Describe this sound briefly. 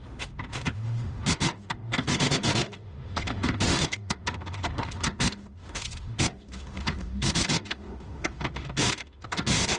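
Hand socket ratchet clicking in about a dozen short, irregular bursts as the four engine-mount bolts are tightened down.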